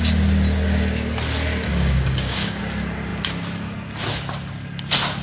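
Overgrown weeds and brush rustling and snapping as they are pulled and cut by hand, with sharp cracks of breaking stems. A steady low hum runs underneath, shifting in pitch around the middle.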